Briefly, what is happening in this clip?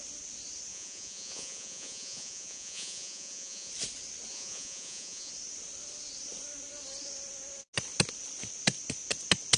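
Steady high buzzing of forest insects throughout, with occasional knocks.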